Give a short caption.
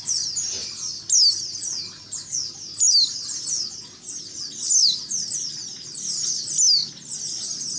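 A flock of white-eyes (pleci) chirping: dense, unbroken high twittering.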